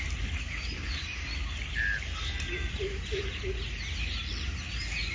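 Birds chirping faintly, with a quick run of four short, lower notes a little past halfway, over a steady low rumble.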